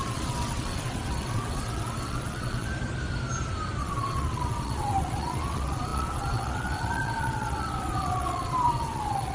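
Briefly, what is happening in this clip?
An emergency vehicle's siren wailing.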